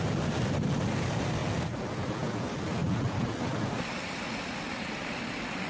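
River in flood rushing and churning, a steady noise of fast-moving floodwater. The sound shifts abruptly about one and a half seconds in and again about three and a half seconds in.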